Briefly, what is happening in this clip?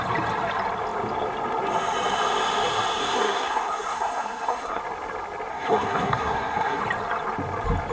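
Scuba diver breathing through a regulator underwater: a hiss on each in-breath and a rushing, gurgling stream of exhaled bubbles.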